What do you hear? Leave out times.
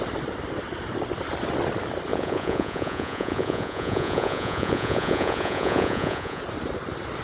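Small Baltic Sea waves breaking and washing on a sandy beach, with wind buffeting the microphone.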